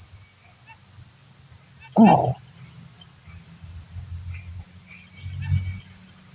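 Steady high-pitched drone of insects with a short chirp repeating about once a second. About two and a half seconds in there is one brief, loud, low-pitched sound.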